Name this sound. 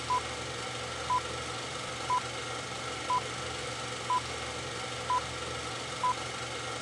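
film leader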